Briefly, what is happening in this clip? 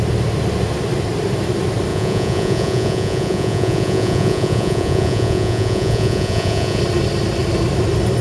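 Cessna 172R's four-cylinder Lycoming engine and propeller running steadily, heard from inside the cabin through the final approach and landing roll.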